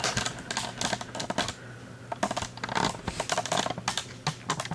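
Irregular quick clicks and taps of handling: a boxed action figure in plastic window packaging being shifted about on a satin cloth.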